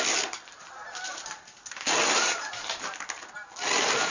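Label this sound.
snow shovel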